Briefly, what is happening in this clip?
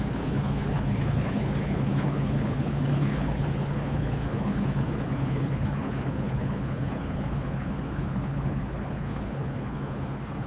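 River cruise boat's engine running with a steady low drone, with wind noise rumbling on the microphone.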